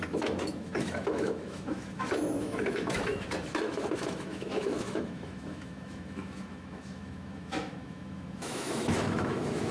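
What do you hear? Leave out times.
Irregular metal clanks and knocks of tools and parts being worked on a truck's front suspension by the coil spring, in bursts.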